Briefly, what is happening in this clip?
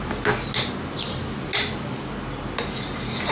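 A spatula stirring thick hot-process soap batter in a slow cooker's ceramic crock. It scrapes and knocks against the side of the pot in irregular sharp clicks, about nine in all, some coming in quick pairs.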